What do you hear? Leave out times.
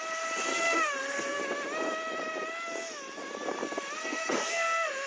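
Battery-powered PowerSmart 40V push mower's electric motor and blade whining while cutting grass, played back sped up so the whine is high-pitched. Its pitch sags and recovers a few times as the load changes, with scattered faint ticks.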